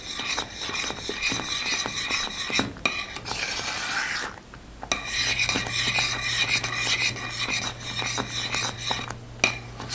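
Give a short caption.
Metal spoon stirring and scraping around the bottom of a stainless steel pan of thick, reducing rice-milk condensed milk, a continuous rasping scrape with small clicks, kept up so the mixture doesn't stick.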